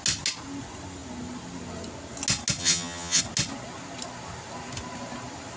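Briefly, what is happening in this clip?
Metal spoons clinking against a plate and papaya halves as the flesh is scooped out.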